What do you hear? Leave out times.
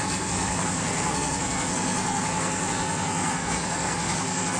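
Diesel train running steadily, heard from the cab: a constant engine drone with wheel-on-rail rumble underneath.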